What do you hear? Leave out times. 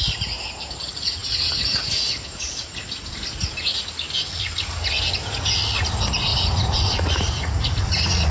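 Swiftlets chirping and twittering in a dense, unbroken high chatter, with occasional low thumps.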